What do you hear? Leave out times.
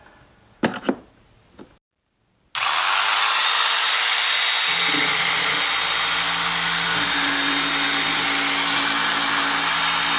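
Electric foam cutter with a vertical reciprocating blade running steadily as it cuts through a sheet of upholstery foam, with a high whine over the motor noise.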